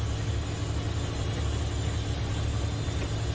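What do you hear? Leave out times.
Steady low drone of an International semi-truck's MaxxForce 13 diesel engine and tyres on wet highway, heard from inside the cab at cruising speed.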